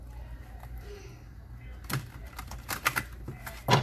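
A deck of tarot cards being shuffled and squared on a wooden table: a few sharp card clicks and taps, starting about two seconds in, with the loudest tap near the end.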